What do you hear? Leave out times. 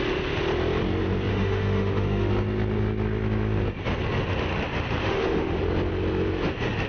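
Motorcycle ridden along a street, heard through a helmet-mounted external mic: loud, steady wind rush over the engine's drone.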